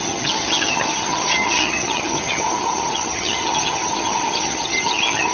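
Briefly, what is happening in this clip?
Natural ambience of birds and insects.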